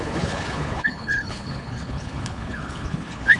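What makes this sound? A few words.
bird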